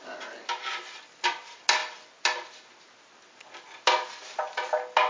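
A small scooper scraping and knocking inside a Vitamix blender jar as the last of a ground walnut-and-date crust is dug out. It gives a series of sharp knocks and scrapes, each with a short ring, busiest near the end.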